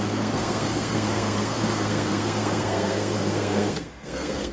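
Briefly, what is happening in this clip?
Countertop electric blender running steadily, its motor humming as it purées blackberries into thick pulp.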